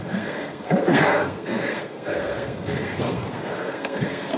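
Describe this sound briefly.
A road cyclist breathing hard while climbing a steep grade, over the hiss of the bike's tyres on wet tarmac.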